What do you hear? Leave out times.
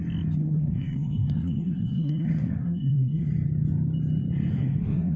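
Rally motorcycle engines running, a steady low engine note whose pitch wavers up and down. A thin high whine comes and goes above it.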